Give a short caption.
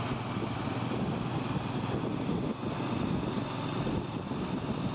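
Motorcycle engine running steadily while the bike rides along at speed, mixed with a steady rush of road and air noise.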